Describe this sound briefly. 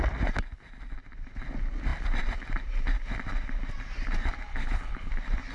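Rumbling and rubbing on a body-worn action camera's microphone as its wearer climbs and slides through an inflatable obstacle course.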